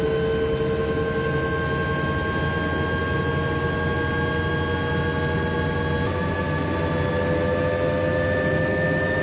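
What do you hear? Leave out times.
Helicopter turbine and rotor heard from inside the cabin: a steady whine of several tones that climbs slowly in pitch as the engine spools up on the ground.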